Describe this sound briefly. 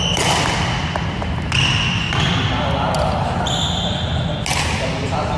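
Doubles badminton rally in a large sports hall: sharp cracks of rackets hitting the shuttlecock, short squeaks of shoes on the wooden court, and a few heavier thuds, over a steady low hum and some voices.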